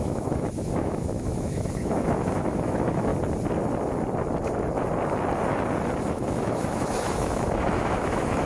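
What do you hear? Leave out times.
Wind rushing over the phone's microphone, mixed with skis sliding over packed snow, as the skiers move down the slope.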